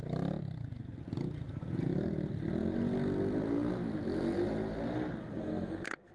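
Dirt bike engine running and revving, its pitch rising and falling. About six seconds in there is a sharp knock, and the sound cuts off abruptly.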